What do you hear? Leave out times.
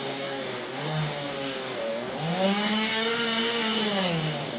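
Excavator's diesel engine working, its pitch dipping and climbing back again and again as the hydraulics take load.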